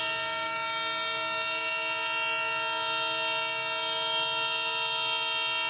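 Diesel locomotive horn sounding one long, steady blast of several tones together, cutting off abruptly near the end.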